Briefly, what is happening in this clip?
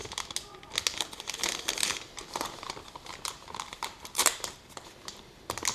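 Paper chocolate-bar wrapper being handled and torn open: irregular crinkling and crackling.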